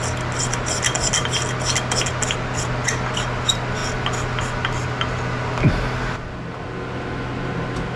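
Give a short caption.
A light bulb's threaded metal base being screwed into a keyless lamp holder.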